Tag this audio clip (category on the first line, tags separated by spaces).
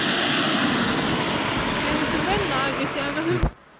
Soundscapes > Urban
car city driving tyres